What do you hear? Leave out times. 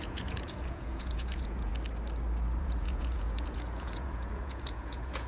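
A cat crunching dry kibble.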